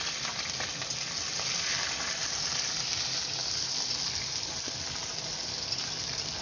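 Sliced onion frying in hot oil in a metal kadai: a steady sizzling hiss with fine crackling, while a flat spatula stirs it.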